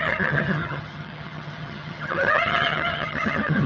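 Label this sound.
horse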